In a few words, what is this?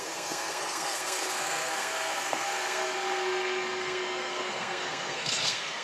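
freight train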